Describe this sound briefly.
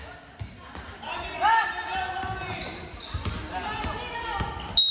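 Basketball game sounds in a gym: a ball bouncing on the hardwood court, mixed with players' and spectators' voices.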